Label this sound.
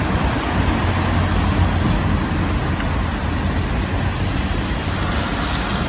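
traffic noise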